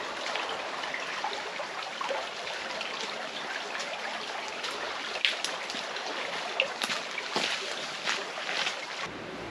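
Rain falling steadily, a hiss with irregular close drops ticking and splatting. A low hum comes in near the end.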